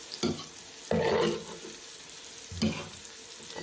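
Raw ground-pork chorizo patties sizzling in hot fat on an electric skillet. A metal spatula knocks and scrapes on the pan three times: about half a second in, a longer scrape just after one second, and once more near three seconds.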